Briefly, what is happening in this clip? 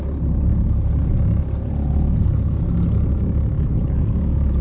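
2017 Evinrude E-TEC 90 hp two-stroke outboard running steadily at trolling speed, a low rumble with a steady hum above it.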